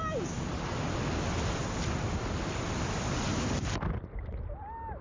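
Whitewater of a big river rapid rushing loudly around a raft, with wind on the microphone. About three and a half seconds in, a wave splashes over the boat and the sound suddenly goes muffled as water covers the camera.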